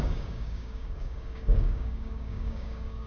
Maribor, Tezno, Ledina - scrapyard
scrapyard ambience, big machines are moving tons of metal
(SD702, DPA4060)